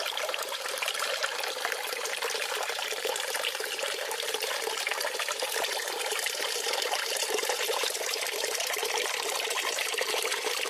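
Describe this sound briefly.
Water pouring from a bamboo spout into a shallow pond, a steady trickling and splashing.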